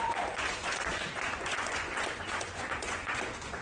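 Small audience applauding: a round of scattered individual claps that fades toward the end.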